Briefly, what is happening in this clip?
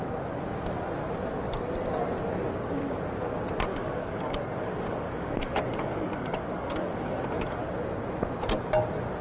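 Sharp metal clicks and taps from a Zebra ZE500 print engine's pinch and peel roller assemblies as their captured fasteners are undone and the rollers are pulled out.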